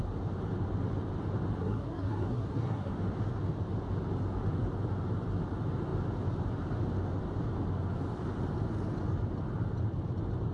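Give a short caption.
Steady road noise inside a car's cabin at motorway speed: a low, even rumble of tyres and engine with wind noise, unchanging throughout.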